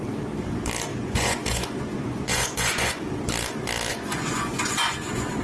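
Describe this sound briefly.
Laser welding machine running with a steady hum, and sharp snaps of single weld pulses tacking a metal letter strip to its base plate.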